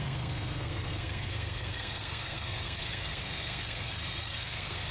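A sawmill's saw machinery running steadily: a low, engine-like hum with a steady high whine over it.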